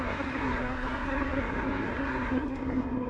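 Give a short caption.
Wind rushing over the camera microphone as a loaded bicycle rolls along an asphalt road, with a steady low hum beneath.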